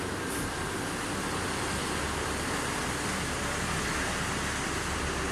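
A diesel truck's engine running as it drives past, a low rumble that swells in the middle, over steady yard noise.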